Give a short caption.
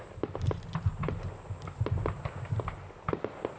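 Aerial fireworks finale.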